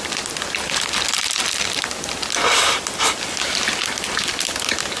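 Paper burger wrapper crinkling as it is handled, in scattered short crackles, with chewing.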